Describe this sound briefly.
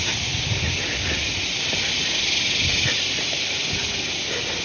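Steady high, hissing chorus of evening insects, with faint low thuds of footsteps on a dirt trail.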